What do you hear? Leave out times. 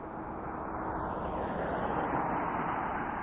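A vehicle passing on the paved road.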